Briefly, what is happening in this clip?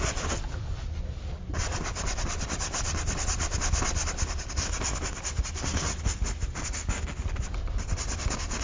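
A bristle paintbrush rubbing over a canvas in quick repeated strokes, working wet oil paint.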